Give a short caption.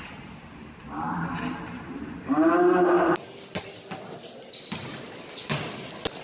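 A basketball bouncing on an indoor court floor during a pickup game in a large echoing hall.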